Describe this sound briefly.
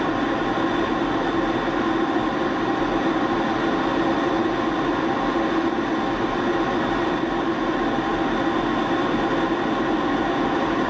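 F-16 fighter jet cockpit noise in flight: a steady drone of engine and rushing air with several steady tones.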